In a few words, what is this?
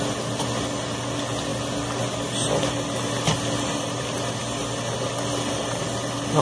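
ambient noise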